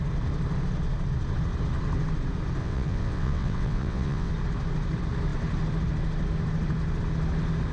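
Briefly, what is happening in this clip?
Rotax 582 two-stroke twin engine of a float-equipped gyroplane running steadily as it taxis on water.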